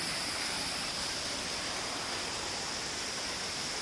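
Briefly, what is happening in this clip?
Waterfall rushing over rocky boulders in a steady, dense hiss, with a steady high-pitched band of sound above the water.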